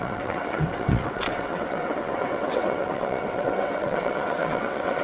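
JNR Class D51 steam locomotive D51 200 approaching, heard as a steady rumble. A few sharp knocks come about a second in.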